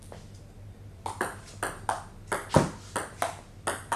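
Table tennis rally: the ball clicks off the bats and the table in quick alternation, about ten hits. It starts with a single hit and then picks up pace, and the loudest hit comes about two and a half seconds in.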